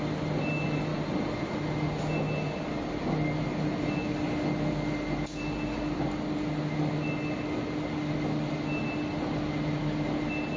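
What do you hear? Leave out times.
Aluminium coil slitting line running, the recoiler winding slit strip.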